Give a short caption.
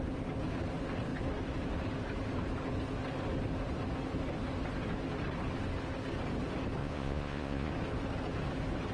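Caterpillar 140 motor grader moving along a gravel road while blading. Its diesel engine runs with a steady drone under the noise of the moldboard blade scraping and spreading gravel.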